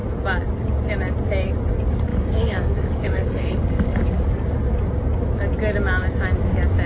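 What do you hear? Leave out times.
A motorhome's engine and road noise drone steadily inside the cab while it is driven slowly, with a woman talking over it.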